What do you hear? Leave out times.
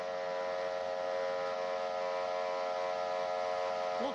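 A portable thermal fogging machine running with a loud, steady droning buzz as it pours out thick disinfectant fog.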